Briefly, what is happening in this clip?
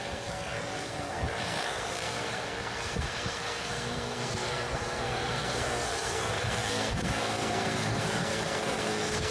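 Four-stroke Troy-Bilt weed eater engine driving an RC Dumas Scarab 38 model boat at speed.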